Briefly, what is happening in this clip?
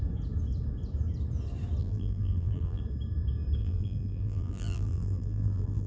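Small birds chirping in repeated short phrases over a steady low rumble, with a few brief rustling bursts.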